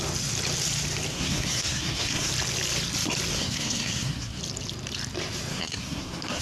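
Running, trickling water, a steady hiss that slowly fades, with a few faint clicks.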